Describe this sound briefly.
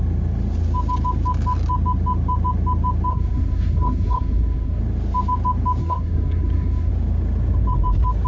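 Car engine idling, heard from inside the cabin as a steady low rumble.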